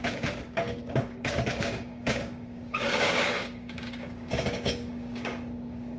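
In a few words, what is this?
typewriter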